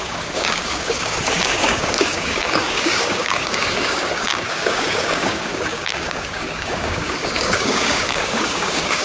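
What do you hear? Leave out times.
Seawater lapping and sloshing against the shore wall, with scattered light clicks of fishing tackle being handled.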